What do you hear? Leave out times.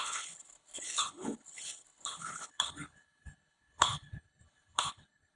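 Wooden spatula stirring and tossing par-boiled basmati rice as it fries in ghee in a non-stick pan: a steady sizzle with quick scrapes against the pan.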